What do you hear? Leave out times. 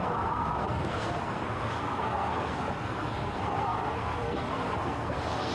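Steady riverbank ambience: a low rumble of noise, like wind on the microphone, with faint indistinct sounds over it and nothing loud.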